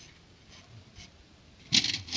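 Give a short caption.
Small plastic building bricks clicking and clattering against each other and a plastic plate as hands pick through them.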